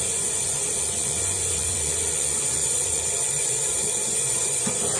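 Kitchen tap running steadily into a stainless steel sink while a pot of boiled runner beans is drained. A single sharp knock comes near the end.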